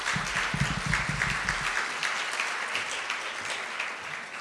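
Audience applauding, many hands clapping, with a few low thuds close by in the first two seconds; the clapping tapers off near the end.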